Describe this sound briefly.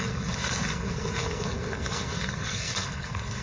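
Rustling and handling of a nylon stuff sack.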